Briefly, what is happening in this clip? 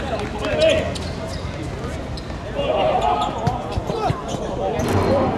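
Players shouting to each other during a small-sided football game, with the sharp knocks of the ball being kicked and bouncing on the pitch.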